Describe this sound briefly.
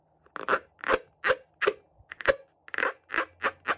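Filled rubber balloon squeaking under fingers as it is squeezed and rubbed: about a dozen short squeaks in quick succession.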